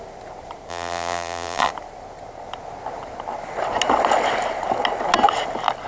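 Water splashing and sloshing right beside a float tube, with scattered sharp clicks and knocks. The splashing grows louder about four seconds in.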